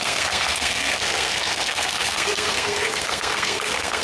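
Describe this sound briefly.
Batter-coated chicken wings frying in a pan of hot oil: a steady sizzling and crackling.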